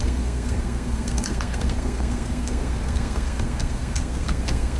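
Computer keyboard being typed on: a scattered run of faint key clicks, quickest about a second in and then spaced out, over a low steady hum.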